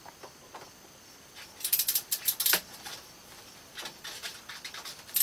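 Short clicks and scratches of hands working a hose onto a water heater's fitting. A quick flurry comes about one and a half seconds in, with a few fainter ticks before it and one more near the end.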